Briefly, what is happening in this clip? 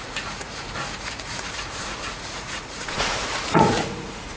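Scattered light metallic clicks and clinks from handling a new brake disc on the wheel hub and fitting its small retaining screw.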